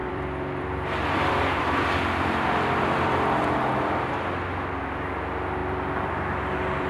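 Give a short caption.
A motor engine running steadily.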